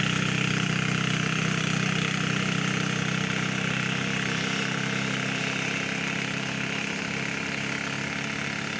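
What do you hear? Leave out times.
A steady rushing hiss.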